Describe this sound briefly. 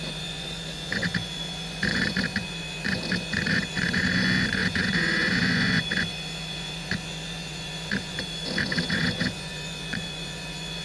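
Hitachi DK32CJ-36MC 10,000 rpm SCSI hard drive spinning with a steady whine, its worn bearings audible, and chattering in bursts of head seeks.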